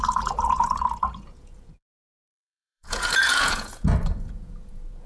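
A shaken cocktail being poured from a metal cocktail shaker into a glass, liquid streaming for about a second and a half. After a short silent gap comes a brief loud rush of noise, then a dull thump.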